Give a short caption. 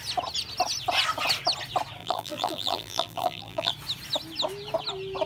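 A broody hen clucking in low, wavering calls, with her newly hatched chicks peeping rapidly and high over it.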